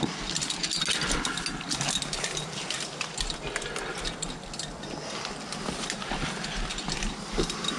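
Irregular light clicks, taps and scuffs of a climber moving on rock with climbing gear, several a second, with a few sharper knocks near the start and about half a second in.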